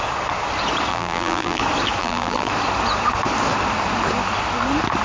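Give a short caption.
Young European goldfinches calling.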